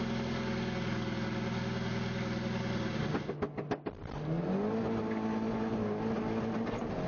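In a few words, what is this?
car engine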